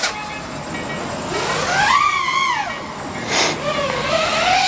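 A five-inch freestyle FPV quadcopter's brushless motors and propellers whining in flight, the pitch rising and falling with the throttle. There are two brief rushes of noise, one near the start and one past the middle.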